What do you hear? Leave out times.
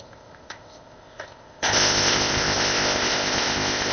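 IH 354 tractor's four-cylinder gas engine running to warm up before a valve lash adjustment, with the valve cover off so the rocker arms and valve train clatter rapidly and loudly.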